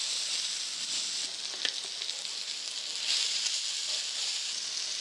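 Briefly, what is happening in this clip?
Pork belly slices sizzling as they fry on a hot griddle pan, with occasional clicks and scrapes of tongs and wooden chopsticks against the pan as the meat is laid down and stirred with green onions.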